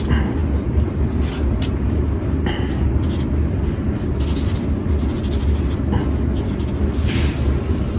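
Marker nib rubbing across sketchbook paper in a few short, faint scratchy strokes while colouring in, over a low steady hum.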